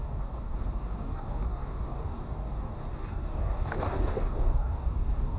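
A hooked fish splashing at the surface close to the bank: a short flurry of splashes about four seconds in.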